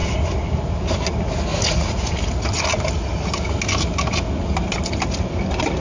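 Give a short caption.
Eating sounds: chewing with scattered clicks, crinkles and scrapes of food packaging over a steady low hum, ending in a burp.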